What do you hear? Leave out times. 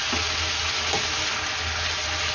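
Hot oil sizzling with a steady hiss as wet, water-soaked small brinjals fry with onions in a nonstick pan, the water on them spitting in the oil. A few light knocks are heard.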